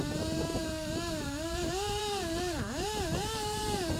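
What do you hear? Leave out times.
Chainsaw cutting a maple stump, its engine pitch sagging under load in the wood and rising again as it revs free.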